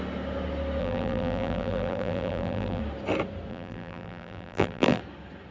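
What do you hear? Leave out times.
Sharp clicks.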